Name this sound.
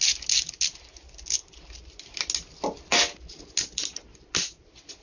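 ratchet wrench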